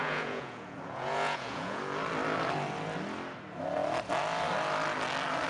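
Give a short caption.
Engines of off-road racing buggies revving hard on a dirt track, their pitch rising and falling again and again with the throttle.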